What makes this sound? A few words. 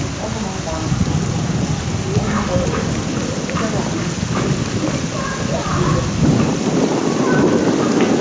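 ambient noise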